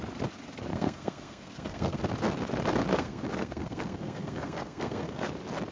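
Sikorsky CH-53E Super Stallion heavy-lift helicopter hovering close by, its rotor noise mixed with heavy downwash wind buffeting the microphone in uneven gusts.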